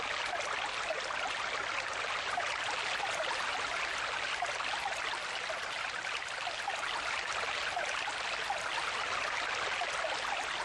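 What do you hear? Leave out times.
Running water: a brook trickling and burbling with many small bubbly plinks.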